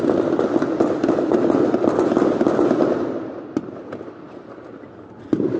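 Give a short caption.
Heavy gunfire.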